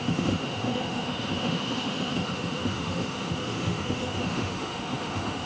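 Kitchen tap running steadily into a stainless steel sink as it fills, the stream splashing onto a fencing mask held under the water, with a steady high note in the rushing.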